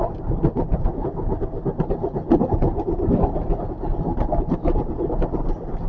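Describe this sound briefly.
JR West 521 series electric train running, heard from on board.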